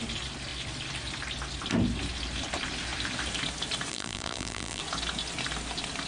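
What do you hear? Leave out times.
Chopped onions sizzling and crackling in hot oil in a large iron wok, a steady frying hiss full of small pops.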